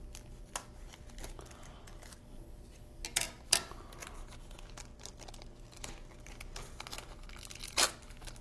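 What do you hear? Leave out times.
Wrapper of a 1990 Score baseball card wax pack crinkling and rustling as it is handled, cut open with scissors and the cards slid out. There are scattered light rustles.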